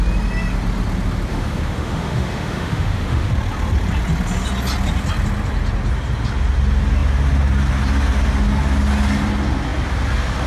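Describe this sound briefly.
City street traffic: motor vehicle engines running and passing.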